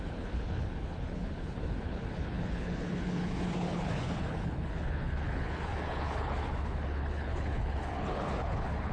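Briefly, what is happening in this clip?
Car driving along a road: steady low engine and road noise, with gusts of wind noise swelling and fading over it.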